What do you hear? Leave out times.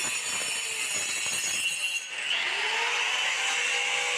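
Electric drill running continuously as it bores into the ceiling.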